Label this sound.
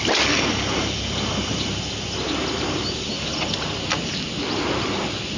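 outdoor ambience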